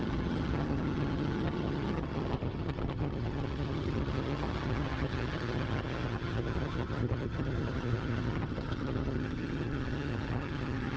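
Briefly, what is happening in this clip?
BMW F 850 GS Adventure's parallel-twin engine running under way, its note rising and falling several times with throttle and gear changes, over a steady rush of wind and road noise.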